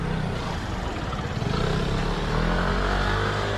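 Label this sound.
motorcycle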